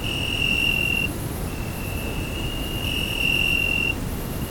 La Roque-sur-Cèze, France - gri
grillons vignes grenouilles tente nuit rivière